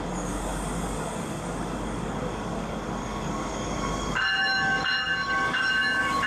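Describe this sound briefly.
Stadler diesel multiple-unit light-rail car idling.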